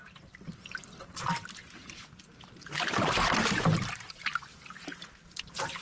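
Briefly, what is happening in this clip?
Water splashing and trickling beside a small boat as a man in the water dives and surfaces by the hull.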